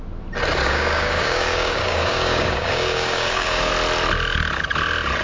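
Milwaukee jigsaw running steadily as it cuts through a plastic motorcycle fairing. It starts about half a second in, and its note shifts a little about four seconds in.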